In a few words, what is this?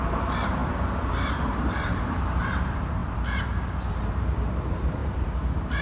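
bird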